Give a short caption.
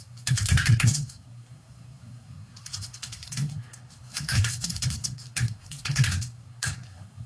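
Computer keyboard typing in several short bursts of rapid key clicks with pauses between them.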